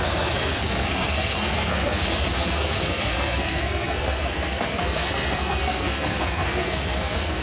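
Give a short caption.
Boxcars and tank cars of a mixed freight train rolling past close by: a steady, loud rumble of steel wheels on the rails, heaviest in the low end.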